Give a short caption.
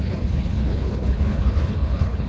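Freight train of covered hopper cars and tank cars rolling past at a grade crossing: a steady, even rumble of wheels on the rails.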